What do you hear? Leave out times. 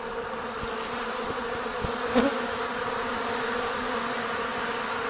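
Honey bees buzzing in a dense, steady drone at a hive entrance, the crowded buzz of robber bees fighting their way into a weak hive during a nectar dearth.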